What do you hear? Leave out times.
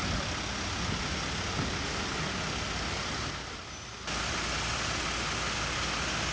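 Heavy-haul truck convoy pulling a multi-axle modular trailer slowly past: a diesel engine running with a low steady drone and tyre and chassis rumble from the rolling wheels.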